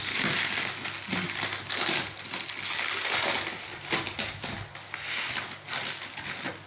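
Clear plastic wrapping on a cardboard box crinkling and crackling as it is handled and pulled at. The crinkling is dense for about five seconds, then thins out.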